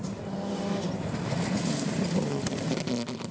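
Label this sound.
rally car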